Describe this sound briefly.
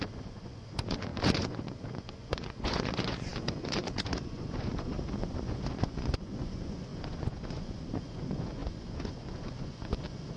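Wind rushing over the microphone of a moving motorcycle, with the Yamaha XJ6 Diversion's 600 cc inline-four engine running underneath.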